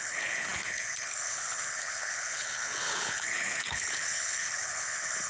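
A few faint plastic clicks and taps as a prefilled naloxone vial is threaded into its syringe injector, the sharpest about three and a half seconds in, over a low steady hiss.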